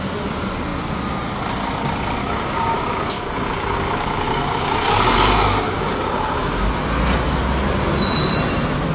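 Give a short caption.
Diesel buses and town traffic. A Dennis Trident double-decker pulls away.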